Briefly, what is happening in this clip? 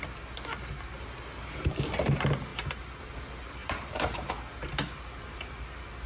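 Scattered clicks and knocks of the Husqvarna 372XP chainsaw's handlebar and housing being handled while the anti-vibration spring is refitted.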